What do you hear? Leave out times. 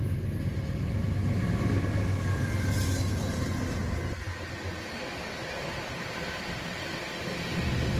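Freight train with diesel locomotives and a long string of covered hopper cars passing close by: a steady, loud rumble of engines and wheels on the rails.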